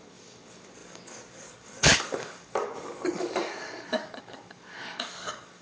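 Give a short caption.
Kitten playing in a plastic ball-track cat toy.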